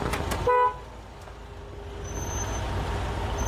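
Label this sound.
car horn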